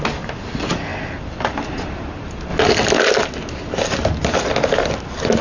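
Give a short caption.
Thin clear plastic cup being handled and gripped, crinkling and rustling irregularly as soil is added around the twigs inside, with scattered small taps.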